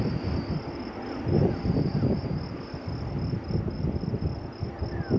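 Insects chirping in a rapid, even, high-pitched pulse, over a low, uneven rumble.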